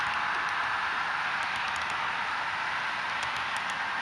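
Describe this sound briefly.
HO scale model double-stack freight cars rolling along the track: a steady whirring hiss of wheels on rails with faint scattered clicks, slowly fading.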